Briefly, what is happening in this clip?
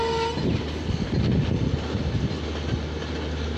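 The Maitree Express, a diesel-hauled passenger train, passing with a steady low engine drone and wheels clattering over the rail joints.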